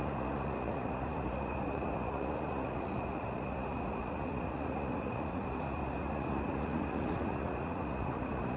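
Steady chorus of night-singing insects: a continuous high buzz with a higher trill pulsing about once a second.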